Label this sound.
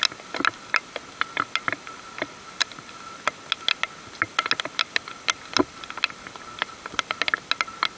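raindrops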